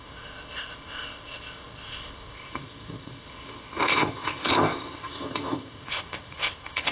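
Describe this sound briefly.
Metal parts of a hydraulic handbrake lever clinking, tapping and rubbing as they are fitted together by hand: a clutch master cylinder and pushrod, and a steel lever going into a machined aluminium housing.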